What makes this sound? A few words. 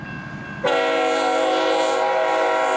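train horn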